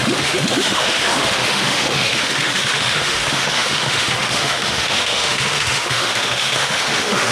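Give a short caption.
Swimming-pool water sloshing and trickling around people in the pool, with a steady low hum underneath.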